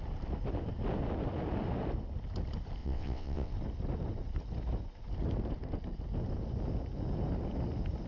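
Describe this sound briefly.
Wind buffeting an action camera's microphone as a full-suspension mountain bike descends a gravel trail at speed, with the tyres rolling over loose stones. It is a continuous rushing rumble that fluctuates slightly with the terrain.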